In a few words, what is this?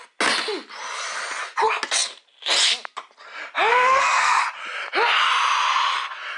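human voice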